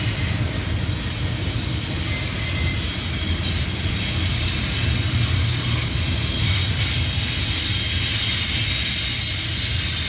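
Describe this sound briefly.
Double-stack intermodal freight train passing.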